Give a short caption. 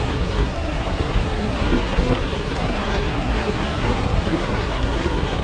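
Wind buffeting the microphone and water rushing past the hulls of a Hobie Getaway beach catamaran under sail, a steady, even rush with no pauses.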